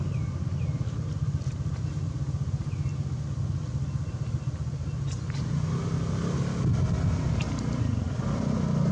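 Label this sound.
engine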